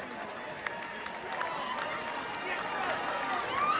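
A celebrating football crowd on the pitch: many voices shouting and cheering at once, with one voice rising in pitch near the end.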